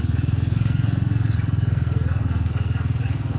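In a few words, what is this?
motorbike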